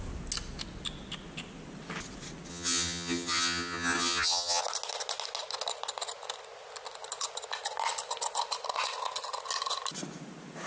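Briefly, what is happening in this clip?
Yamaha Serow single-cylinder four-stroke engine heard at the silencer.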